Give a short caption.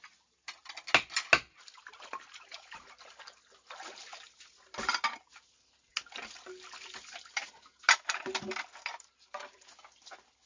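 A series of sharp knocks and clattering in irregular groups, with stretches of rustling or splashing between them.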